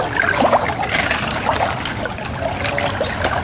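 Shallow creek water sloshing and trickling with small splashes as someone wades and reaches down into it.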